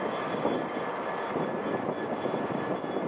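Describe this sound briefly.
Diesel locomotive engine running steadily: a constant drone with a thin, steady high whine over it.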